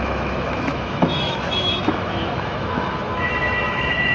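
Street traffic with a city bus driving past close by. Two short high-pitched toots come about one and a half seconds in, and a longer steady horn near the end.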